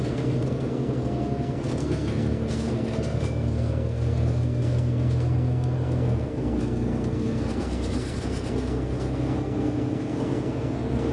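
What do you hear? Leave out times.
Scania OmniCity city bus heard from inside the passenger cabin, its engine running steadily as the bus moves.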